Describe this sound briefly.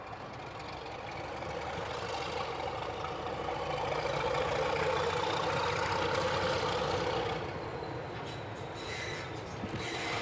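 Class 31 diesel locomotive, with an English Electric V12 engine, approaching and running past with its coaches, growing steadily louder as it nears.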